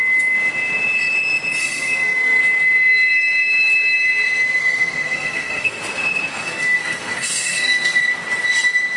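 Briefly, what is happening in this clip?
Freight train of boxcars, tank cars and covered hoppers rolling past, with a steady rumble of wheels on rail and scattered knocks.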